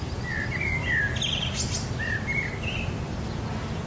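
Garden birds calling: a series of short chirps, several sliding down in pitch, over a steady low background hum.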